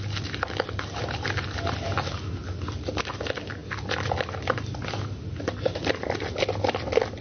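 Hands squeezing and kneading soaked Medicare White bar soap in thick lather, a dense, irregular run of wet squelches and small foam pops.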